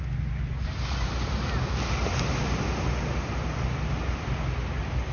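Steady rush of wind and sea water with a low rumble underneath; the hiss grows stronger about half a second in.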